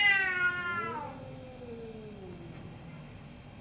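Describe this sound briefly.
Domestic cats yowling angrily in a territorial standoff.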